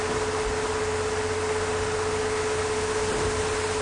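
A steady single-pitched tone, like an electrical whine, over faint hiss and low hum, unchanging throughout.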